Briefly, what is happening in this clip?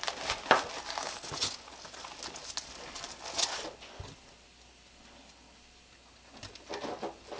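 Nylon webbing and a fabric pouch rustling and scraping as stiff polymer clip straps are forced up through micro MOLLE loops on a duty belt, with scattered sharp clicks.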